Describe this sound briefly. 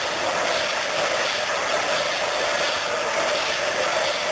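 Steady din of a large outdoor crowd, many voices blending into one continuous wash.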